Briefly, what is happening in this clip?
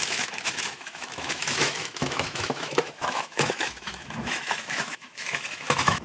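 Takeout packaging being unpacked.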